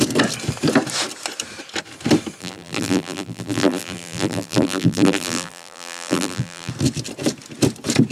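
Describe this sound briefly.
Quick, repeated hand-tool strokes cutting and scraping at the OSB floor around an RV shower drain hole to enlarge it.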